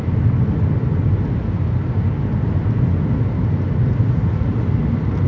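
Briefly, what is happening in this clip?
Steady low rumble of a car driving on a wet highway, heard from inside the cabin: tyre and road noise.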